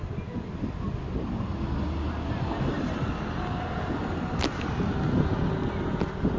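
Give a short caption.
Street traffic passing through an intersection: cars and a motorcycle with a steady low rumble.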